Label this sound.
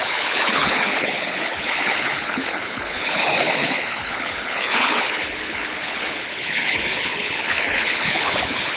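waves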